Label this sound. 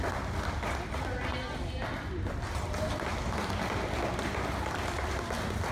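applause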